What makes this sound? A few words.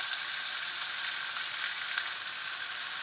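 frying pan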